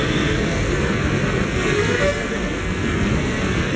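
Express train's passenger coaches rolling into the station alongside the platform, a steady loud low rumble of wheels on the rails.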